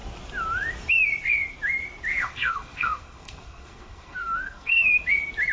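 Grey treepie calling: a phrase of loud, whistled notes that swoop up and down, given twice.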